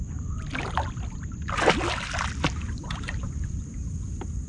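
A hooked fish thrashing and splashing at the surface beside a kayak, a few short splashes with the biggest about two seconds in, over a steady low rumble of wind on the microphone.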